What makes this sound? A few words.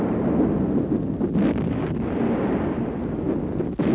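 naval gunfire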